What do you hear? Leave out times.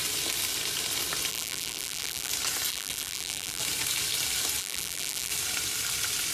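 Strips of boiled spleen frying in melted pork lard in a pan: a dense steady sizzle with scattered sharp pops and crackles.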